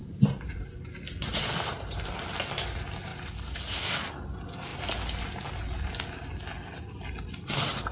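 Hands squeezing and crumbling powdery gym chalk, soft crunching and scraping as clumps are packed and broken apart, with several louder crunches along the way. A brief low thump about half a second in.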